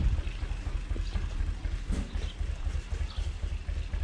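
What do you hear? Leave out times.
Four-cylinder diesel engine of a UTB Universal 445 DT tractor running steadily at idle, a low even rumble.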